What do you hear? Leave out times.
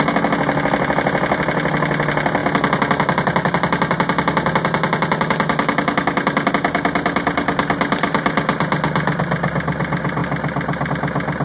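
Wilesco D16 toy steam engine running throttled back.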